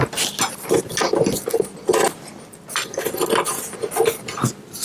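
Irregular light clicks, clinks and knocks from handling the CR-10's spool holder bracket and thumb screws while fitting them onto the printer's control box.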